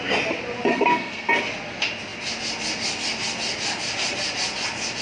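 Hand work on an alternator rotor: a few sharp metal clinks from tools and parts about half a second in, then fast, even rubbing strokes, about five a second.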